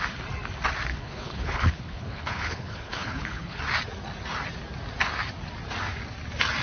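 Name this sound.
footsteps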